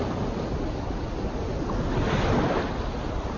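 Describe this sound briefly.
Wind-driven waves of Lake Superior breaking and washing up a sandy beach.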